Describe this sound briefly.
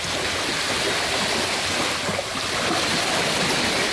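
Small sea waves washing onto a sandy beach.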